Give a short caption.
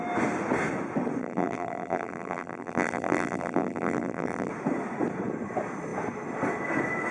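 Freight container wagons rolling past close by, their wheels clattering steadily over the rails.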